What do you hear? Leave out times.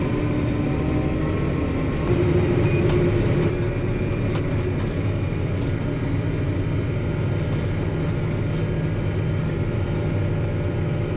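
Claas Axion 850 tractor's six-cylinder diesel engine running steadily under load while pulling a seed drill, heard from inside the cab as a low, even drone with a steady hum over it.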